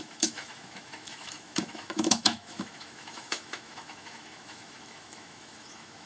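Plastic clicks and knocks as a black plug-in power adapter is handled and pushed into a socket of a white power strip, with the densest run of knocks about one and a half to two and a half seconds in. A steady faint hiss follows.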